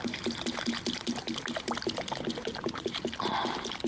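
Petrol pouring into a lawn mower's fuel tank, gurgling in a quick, irregular run of small glugs, with a brief hiss about three and a half seconds in.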